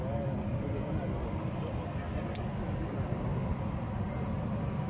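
Steady running noise of a parked airliner's engine, with the voices of people gathered around it and a short click about two seconds in.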